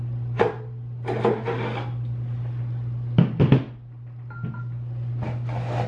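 Anycubic Photon resin printer's build plate and vat being handled and set down on a desk: a knock about half a second in, scraping and rattling, then a few sharp knocks around three and a half seconds in. A steady low hum runs underneath.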